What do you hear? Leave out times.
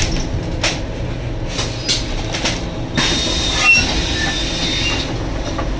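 Inside a Scania N280UD biogas-powered double-decker bus on the move: a low engine and road drone with frequent rattles and clicks from the body and fittings.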